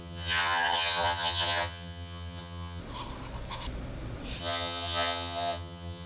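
Water poured into a small aluminium saucepan onto sugar, a splashing pour of about a second and a half. About four and a half seconds in, instant coffee granules are tipped into the pan with a second, shorter rush.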